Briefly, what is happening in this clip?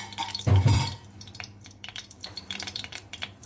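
Kitchen clatter of a metal kadai and utensils knocking and scraping.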